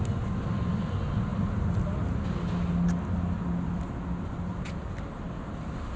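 Steady low hum of motor traffic, swelling slightly about halfway through, with a few faint ticks.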